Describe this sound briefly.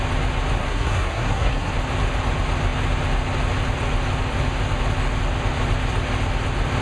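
Carbureted car engine with a solid-lifter camshaft idling steadily, its valve lash freshly set hot to .014 in.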